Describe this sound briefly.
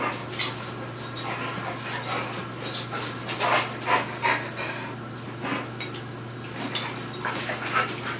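Two huskies play-fighting.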